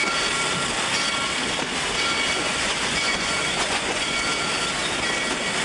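Passenger train coaches running on the rails, heard from an open window: a steady rolling rumble of wheels on track, with a faint high squeal from the wheels that comes and goes.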